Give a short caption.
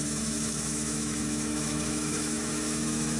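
Excavator-mounted hydraulic rotary cutter spinning its disc blade through long grass, with the carrier's engine and hydraulics running: a steady mechanical drone with a hum of several held tones.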